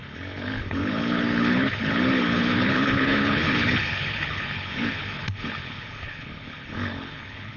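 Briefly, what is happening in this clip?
Enduro motorcycle engine revving in repeated bursts as the throttle opens and closes, each burst rising in pitch and falling away between, over a steady hiss.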